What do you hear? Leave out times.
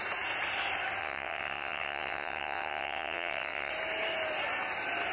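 Concert audience in a large hall cheering and shouting between songs: a steady wash of crowd noise with scattered voices calling out.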